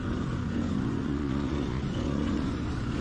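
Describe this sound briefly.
Off-road dirt bike engine racing, its pitch rising and falling again and again as the throttle opens and closes and the gears change.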